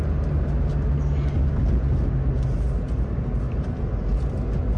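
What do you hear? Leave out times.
Turbocharged BMW N55 inline-six in an E46 3 Series, heard from inside the cabin while driving.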